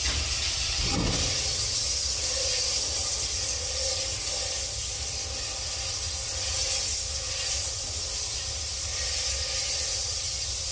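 Butter sizzling faintly in a hot frying pan, a steady soft hiss, with a small click about one and a half seconds in.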